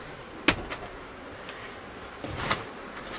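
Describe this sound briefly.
Several sharp knocks and clicks at irregular intervals.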